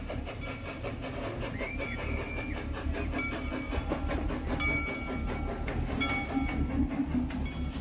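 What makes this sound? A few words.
steam locomotive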